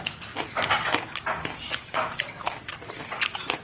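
Close-miked wet chewing and mouth sounds of rice in thin ridge gourd curry, eaten by hand, heard as many irregular short wet clicks and smacks. Also the squelch of fingers mixing the rice on a steel plate.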